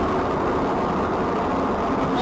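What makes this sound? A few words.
vehicle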